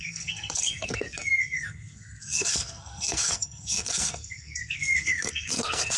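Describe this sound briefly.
A large kitchen knife slicing aathandai fruits on a wooden chopping block.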